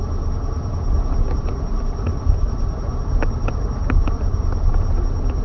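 Steady low rumble of road and engine noise inside a minivan's cabin, with a few faint clicks scattered through it.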